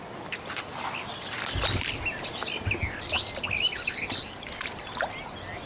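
A songbird singing quick, high chirping phrases about halfway through, over light splashing and sharp clicks as a landing net is dipped into the river.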